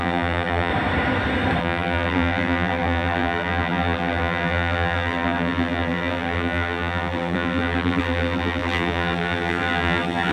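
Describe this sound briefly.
A tugboat's diesel engine running steadily under load while towing a barge, a constant drone with a held hum.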